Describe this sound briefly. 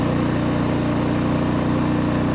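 Motorbike engine running steadily while riding. Its note changes a few times.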